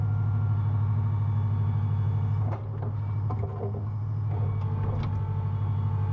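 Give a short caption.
Excavator engine running steadily under digging load, heard from inside the cab.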